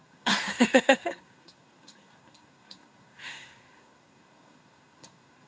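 A short burst of rapid, stuttering voice pulses about half a second in, then a soft breathy exhale near three and a half seconds in, with a few faint clicks.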